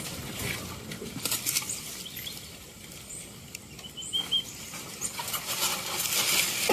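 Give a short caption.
Squirrel monkeys scampering through dry leaf litter and branches: scattered rustling, pattering and small snaps.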